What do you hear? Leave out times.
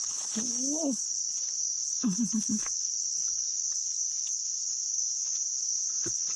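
Steady high-pitched drone of insects in the forest.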